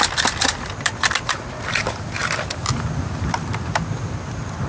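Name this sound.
knocks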